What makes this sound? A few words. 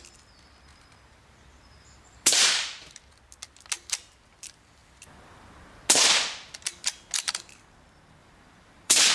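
rifle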